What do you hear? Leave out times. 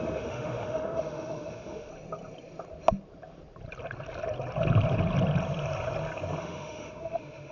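Scuba diver's regulator breathing underwater, heard through the camera's housing.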